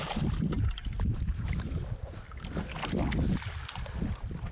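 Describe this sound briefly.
Water lapping and slapping against the side of a small boat, with wind buffeting the microphone.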